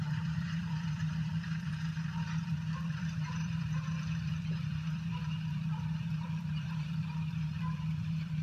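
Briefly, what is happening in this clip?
John Deere tractor engine running steadily as it pulls a cotton planter, a low even drone.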